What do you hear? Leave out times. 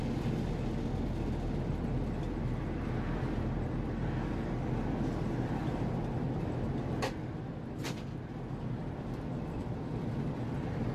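A ZiU-682G trolleybus under way, heard from on board: steady running and road noise with a low hum.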